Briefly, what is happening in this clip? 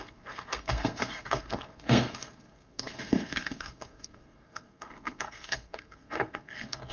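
Ring budget binder being handled.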